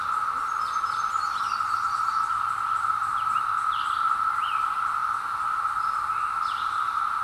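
Chorus of Brood X 17-year periodical cicadas: a steady, unbroken drone, with short bird chirps scattered over it.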